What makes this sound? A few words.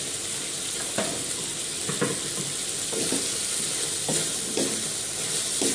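stir-frying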